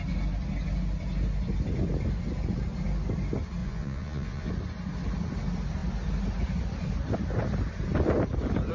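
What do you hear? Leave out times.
A Ford 400 cubic-inch V8 with dual Flowmaster exhaust idling steadily.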